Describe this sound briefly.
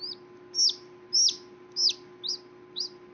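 Chicken chick peeping while hatching from its egg.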